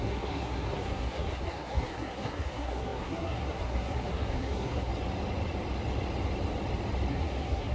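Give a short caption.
Steady rush of air from a Chevrolet Camaro's air-conditioning blower, heard inside the cabin over the low, even hum of the idling engine.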